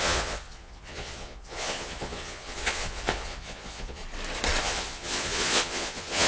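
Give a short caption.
Packaging crinkling and tearing as small statue accessories are unwrapped by hand, in uneven stretches of rustling, with a few sharp clicks just before it starts.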